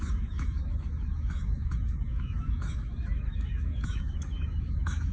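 Baby macaque sucking on a milk bottle, with soft irregular clicks about once or twice a second over a steady low hum.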